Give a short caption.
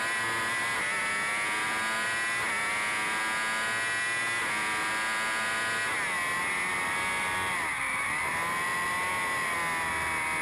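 BMW S1000RR's inline-four race engine under hard acceleration, its pitch climbing through the revs and dropping quickly at each upshift.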